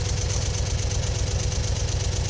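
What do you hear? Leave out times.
Railroad motorcar (speeder) engine running steadily as the car moves slowly along the track, a loud low drone.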